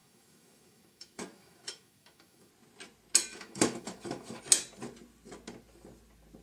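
Steel table-saw blade and arbor flange being fitted by hand onto the saw's arbor: a scatter of light metallic clicks and clinks, heaviest about three and a half and four and a half seconds in.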